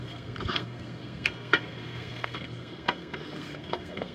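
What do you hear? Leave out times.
Metal timing cover of a Nissan GA16 engine being handled and seated against the block: about ten light, irregular clicks and taps of metal on metal.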